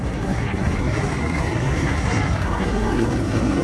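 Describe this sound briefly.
2018 Honda Africa Twin Adventure Sport's 998 cc parallel-twin engine. It drops in pitch as the bike slows.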